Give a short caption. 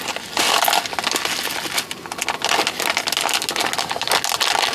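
Irregular crinkling and rustling, as of paper or plastic being handled and crumpled, in fits and starts with brief pauses.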